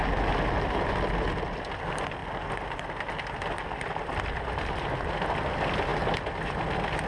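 Hail and heavy rain pelting a pickup truck's roof and windshield, heard from inside the cab: a loud, dense, steady clatter with many sharp ticks.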